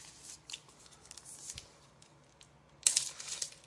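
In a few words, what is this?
pack wrapper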